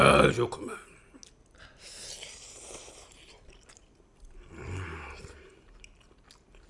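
A person eating jjamppong noodles close to the microphone: a loud burst as a mouthful of noodles is taken in at the start, then softer chewing and mouth sounds with scattered small clicks.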